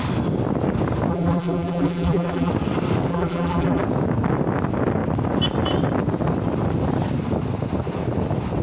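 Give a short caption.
Steady engine and road noise of a two-wheeler riding through city traffic, with short vehicle horn toots.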